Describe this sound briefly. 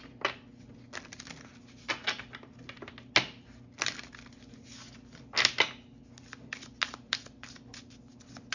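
Tarot cards being handled and set down on a table: irregular sharp taps and clicks, some in quick clusters, over a steady low hum.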